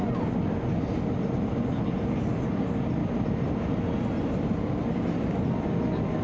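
Steady cabin noise inside an Airbus A319 in flight: the hum of its jet engines and the rush of air past the fuselage, heaviest in the low end.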